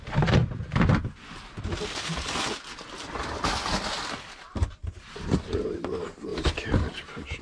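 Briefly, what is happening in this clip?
Cardboard boxes and plastic storage bins being shifted and rummaged through by hand: repeated rustling, scraping and dull thunks.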